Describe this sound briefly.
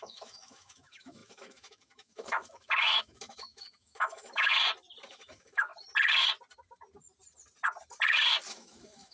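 Male Coturnix quail crowing.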